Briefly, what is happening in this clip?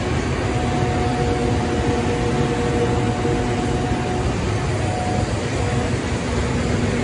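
Steady mechanical hum and hiss of running machinery, with faint steady tones fading in and out.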